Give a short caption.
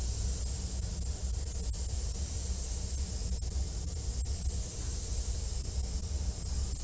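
Air spray gun hissing steadily as it sprays quartz glass coating onto a car's body panels, over a steady low rumble.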